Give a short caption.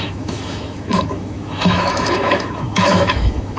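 Three faint clicks of carved ivory pendants and beads being set down and shifted on a wooden tabletop.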